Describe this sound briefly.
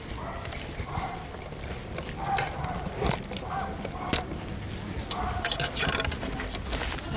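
Background chatter of people's voices, broken by a few sharp clicks.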